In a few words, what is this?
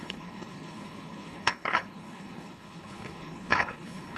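plastic wrapper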